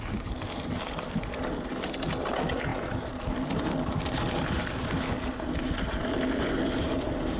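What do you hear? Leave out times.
Mountain bike riding along a dirt singletrack: tyres rolling over the trail and the bike rattling over bumps, with a steady low hum under it.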